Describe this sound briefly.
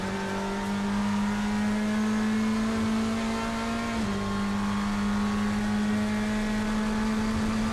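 Chevrolet BTCC touring car's turbocharged four-cylinder engine heard from inside the cockpit, running hard near the top of its rev range under full throttle.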